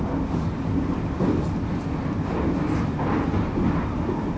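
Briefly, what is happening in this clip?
Electric commuter train running along the track: a steady rumble of wheels on rail with a low hum.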